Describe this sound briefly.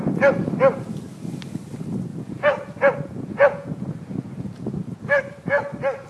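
Moose-hunting dog barking at a moose in three quick series of three to five short, sharp barks.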